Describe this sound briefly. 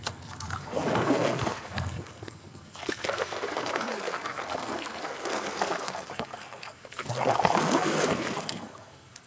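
Gear handling and paddling aboard a plastic sit-on-top kayak (Wilderness Systems Tarpon 120): a string of separate splashing, rubbing noises.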